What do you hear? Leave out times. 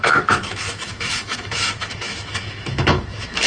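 Fabric rubbing and scraping close to the microphone, with a few faint ticks.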